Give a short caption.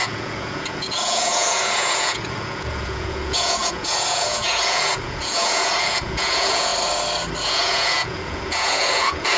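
A turning tool cutting a small wood blank spinning on a lathe, shavings peeling off. The cuts come in short, repeated passes with brief pauses between them.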